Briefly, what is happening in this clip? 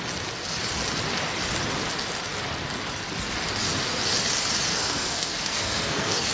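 Meat sizzling on the grate of a small folding wood-burning camp stove over glowing embers.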